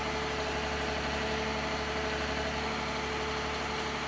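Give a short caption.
John Deere 1210E forwarder's diesel engine running steadily at a constant speed.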